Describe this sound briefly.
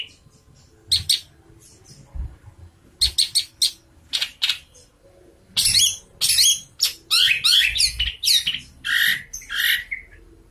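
Caged long-tailed shrike singing: clusters of short, sharp, high calls.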